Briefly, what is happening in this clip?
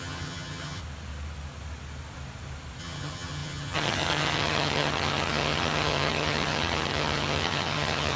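Steady rushing noise on an airliner's flight deck in cruise.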